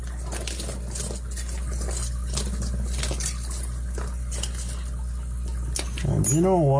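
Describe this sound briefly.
Small metallic clicks and clinks of lock picks, a tension tool and a padlock being handled.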